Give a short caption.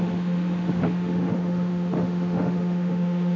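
Long boat's motor running steadily at speed, a constant low drone, over the rush of water along the hull and wind on the microphone.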